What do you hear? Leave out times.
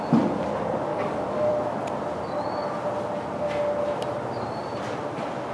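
A horse mouthing its bit while its bridle is adjusted, with scattered small clinks and knocks of the metal bit and tack and a few short high chirps.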